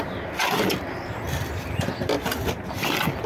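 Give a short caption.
Two steel shovels scraping into and turning over a pile of cement and gravel on a concrete floor, mixing it by hand.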